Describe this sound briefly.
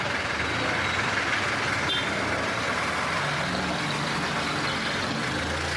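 Street traffic.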